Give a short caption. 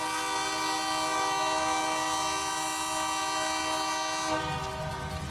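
Diesel locomotive's multi-chime air horn sounding a series of long blasts, separated by brief breaks, as the train approaches.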